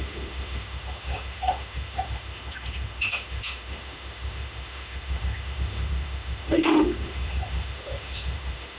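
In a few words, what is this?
impact wrench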